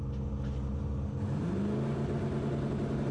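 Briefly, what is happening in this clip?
Twin-turbo LS V8 of a drag-race Camaro, heard from inside the caged cabin.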